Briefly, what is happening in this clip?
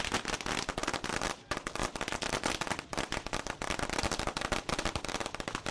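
Firecrackers going off on the ground in a rapid, continuous crackle of sharp bangs.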